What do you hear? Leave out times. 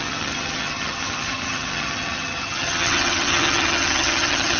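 Diesel tractor engine sound for a toy tractor towing a stuck truck.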